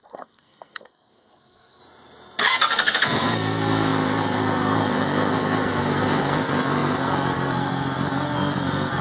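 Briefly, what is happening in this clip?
Yamaha R6 inline-four sport bike with an M4 mid-pipe/Y-pipe exhaust starting up: a few clicks.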